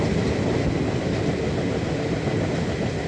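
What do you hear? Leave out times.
Passenger express train running at speed, heard from a coach doorway: a steady, loud rumble of the wheels on the rails.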